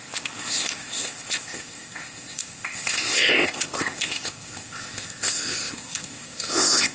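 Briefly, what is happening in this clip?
People biting and chewing crisp, juicy star fruit slices: many small wet clicks and smacks, with several louder crunching bites.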